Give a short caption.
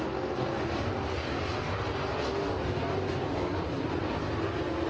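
UMP Modified dirt-track race cars running at speed in a pack, their V8 engines loud and continuous, pitch rising and falling as they accelerate and back off.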